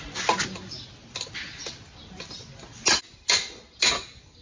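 Three sharp metal-on-metal hammer blows on the pinion shaft of a front differential, about half a second apart, driving the shaft out of the housing; light tool clinks before them.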